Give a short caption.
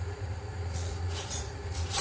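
Kitchen handling noise.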